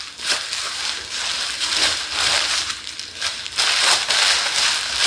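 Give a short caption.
Parcel packaging crinkling and rustling in the hands as it is unwrapped, with irregular crackles throughout.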